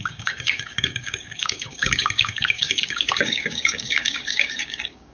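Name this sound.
food preparation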